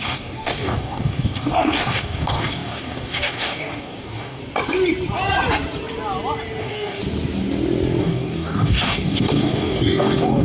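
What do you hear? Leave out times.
Tennis rackets hitting the ball in a doubles rally.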